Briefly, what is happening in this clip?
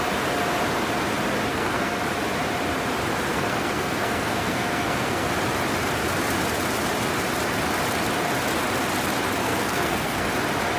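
Steady rush of water spray and running wash machinery inside an automatic conveyor car wash tunnel, with a faint steady whine underneath.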